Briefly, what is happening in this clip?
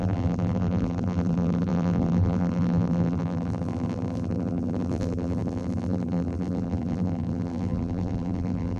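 Cabin sound of a Hannover TW 6000 tram running on its line: a steady rumble of wheels on rail with an underlying motor hum.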